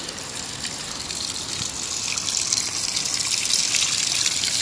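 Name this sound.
water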